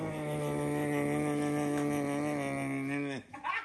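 A man's voice holding one long, steady vocal note for about three seconds, then sliding down in pitch as it cuts off.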